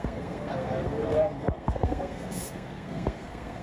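Indistinct voices of several people talking over a vehicle engine running at idle, with a few short clicks or knocks in the middle and near the end.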